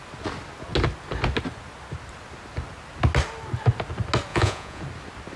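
Camping gear being handled and packed by hand: a run of sharp knocks and clicks of hard objects, the loudest about three and a half and four and a half seconds in.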